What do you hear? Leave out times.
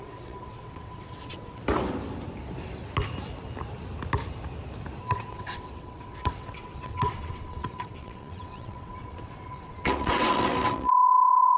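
Basketball dribbled on an outdoor court.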